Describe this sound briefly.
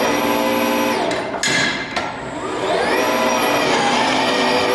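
Milwaukee MX Fuel battery-powered pipe threading machine running with a steady high whine.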